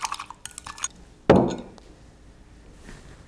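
A utensil clinking rapidly against a small glass cup as sushi vinegar of rice vinegar, sugar and salt is stirred, stopping about a second in. Then one loud knock on the table, followed by faint handling noises.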